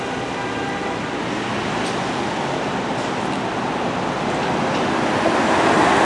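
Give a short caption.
Street traffic noise.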